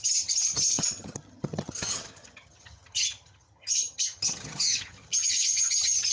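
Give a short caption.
Small cage birds chirping.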